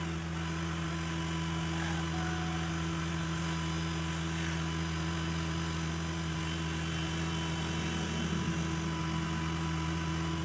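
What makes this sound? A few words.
cordless drill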